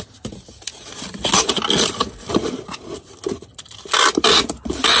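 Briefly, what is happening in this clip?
Packaging being handled.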